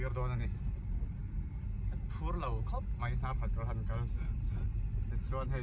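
Steady low rumble of a car's engine and road noise heard from inside the cabin while driving slowly, with a man's voice talking in short bursts over it.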